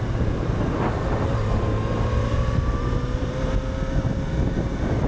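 Motorcycle under way, heard from a helmet-mounted camera: the engine's steady low drone under loud wind noise on the microphone, with a faint engine tone rising slowly through the middle.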